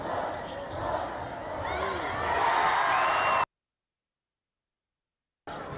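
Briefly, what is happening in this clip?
Indoor volleyball match sound in a gym.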